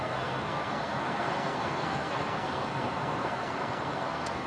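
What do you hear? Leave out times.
Steady road traffic noise.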